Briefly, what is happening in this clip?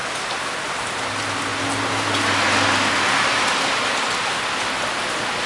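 Wet snow mixed with rain falling: a steady hiss with scattered drips ticking.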